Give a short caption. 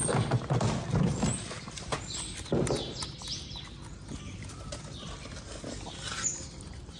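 Stray cats eating from foam food trays: scattered small crunches and knocks.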